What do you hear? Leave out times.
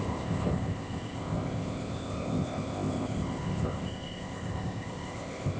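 Red-and-white GTL8 articulated tram running past on wet track.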